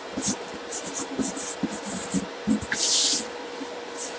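Writing a name on a cardboard box: a run of short pen strokes, with a longer stroke about three seconds in, over a faint steady hum.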